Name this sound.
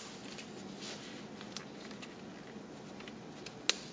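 snap fastener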